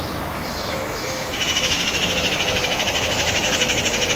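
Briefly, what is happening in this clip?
Birds calling among the trees.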